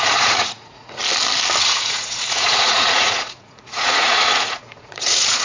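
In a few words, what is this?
slime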